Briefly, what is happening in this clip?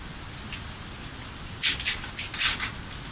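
A lipstick being opened by hand.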